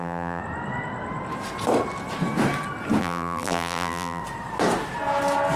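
A wailing, siren-like tone gliding slowly up and down, cut by five sharp swishes or hits spaced about half a second to a second apart. Near the end the wail gives way to a steady chord of several held tones.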